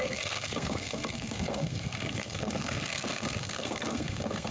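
Curry leaves and dry red chillies crackling and sizzling in hot ghee with moong dal and cumin seeds: a spluttering tempering, stirred with a wooden spatula against a metal pan. The crackle is loud and dense throughout.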